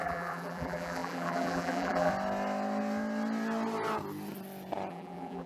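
Hyundai Accent rally car accelerating hard up the road past the listener, its engine note rising in pitch for about four seconds. Then a brief break, as on a gear change or lift-off, and a lower, steadier engine note as it pulls away, with two sharp cracks near the end.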